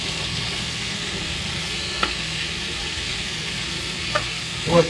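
Battered chicken pieces frying in hot oil, a steady sizzle, with a couple of faint light ticks.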